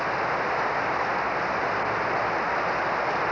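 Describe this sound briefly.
Audience applauding steadily, a dense, even wash of clapping.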